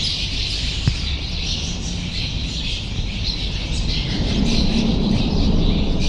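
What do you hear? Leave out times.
A colony of cliff swallows calling without pause, a dense chatter of many short, squeaky chirps overlapping.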